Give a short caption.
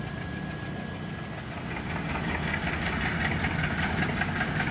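ALCO-type Indian Railways diesel locomotive running as it passes with its train: a heavy engine sound with a fast rhythmic chug.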